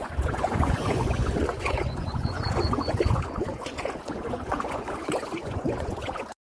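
Kayak paddles splashing and water lapping at the hull, under a steady wind rumble on the microphone; the sound cuts off abruptly about six and a half seconds in.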